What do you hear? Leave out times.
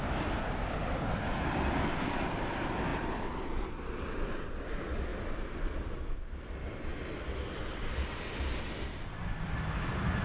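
Jet airliners on final approach, flying low overhead with engines running.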